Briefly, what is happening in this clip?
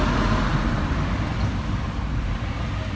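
Road traffic noise.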